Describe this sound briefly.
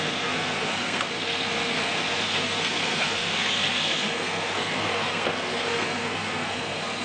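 A Numatic Hetty HET160 bagged cylinder vacuum cleaner running steadily, a constant motor whine with a rushing suction hiss. A few sharp knocks come through as the machine and its hose are handled, and the sound briefly dips after some of them.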